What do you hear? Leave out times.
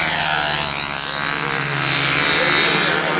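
Twin-engine four-wing control-line model airplane flying laps, its two small engines running steadily at full power.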